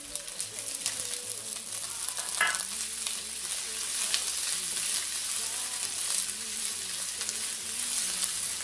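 Sliced bell peppers, onion and carrots sizzling in hot olive oil in a nonstick frying pan, stirred and tossed with a spoon; a sharper clack of the spoon about two and a half seconds in.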